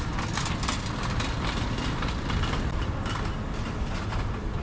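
City street noise: a steady low traffic rumble with a run of rapid rattling clatter that fades out near the end.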